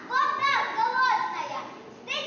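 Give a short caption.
A group of young girls from a children's folk ensemble calling out short phrases together in a chant, without instrumental accompaniment.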